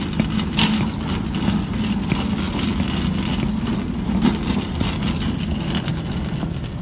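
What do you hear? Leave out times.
Metal shopping cart rolling over a concrete floor with a steady rattle, with boot footsteps and a few sharp clicks.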